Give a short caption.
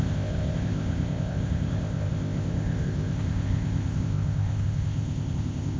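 All-terrain vehicle engine running close up, heard from its own handlebars. Its pitch rises and falls as the throttle is worked over rough, wet ground.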